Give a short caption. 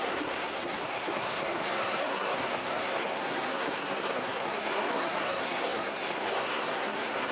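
Steady rush of water along the hull of a passenger ferry under way, with no break or change.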